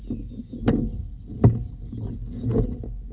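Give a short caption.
Irregular knocks, clicks and rustles of fishing tackle and a bag being handled aboard a plastic fishing kayak, some knocks sharp and loud, over a steady low rumble of wind and water.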